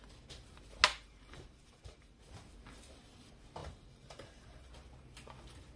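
Fingers pressing a freshly glued round shaker element down onto a paper card, giving scattered small taps and clicks of fingertips and nails on the piece, with one sharper click a little under a second in.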